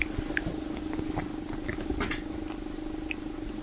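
A cotton T-shirt being folded by hand on a wooden table: soft fabric rustling and a few light ticks over a steady low hum.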